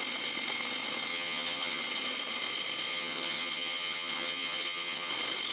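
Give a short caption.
Drill press motor running steadily with a high whine while its bit cuts a ring of small holes through sheet metal.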